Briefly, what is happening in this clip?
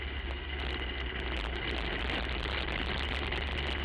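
Racing kart engine heard from onboard, loud and steady.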